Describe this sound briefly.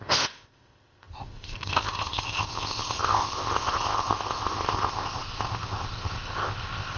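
A quick swish.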